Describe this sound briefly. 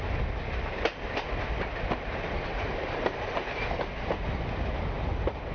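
Diesel railcar train running along the line, heard from an open carriage window: a steady rumble of wheels on the track with light clickety-clack over the rail joints, and wind rushing past the microphone.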